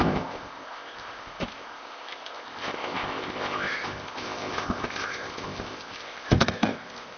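Canoe paddle strokes splashing hard in shallow, running creek water, with knocks from the paddle and hull. A louder thump about six and a half seconds in.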